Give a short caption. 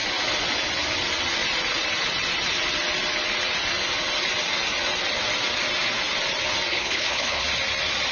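Sawmill saw running steadily while it cuts a large teak log: a constant high-pitched machine noise with a faint low hum underneath.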